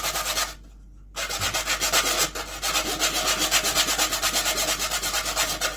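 Whole nutmeg scraped rapidly against a metal box grater: a fast, even run of rasping strokes, with a short pause about half a second in.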